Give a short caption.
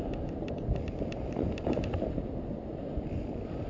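Fat bike riding over snow: a steady low rumble of the wide tyres and wind on the microphone.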